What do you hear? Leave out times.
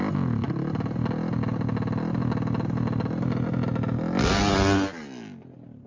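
Drag-racing motorcycle engines running and revving hard.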